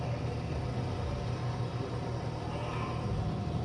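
A steady low rumble, like an engine idling, holding level without change.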